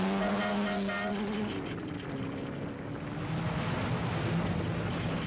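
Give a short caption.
Rally car engines running at high revs as cars pass on a loose dirt road, over a broad rushing noise.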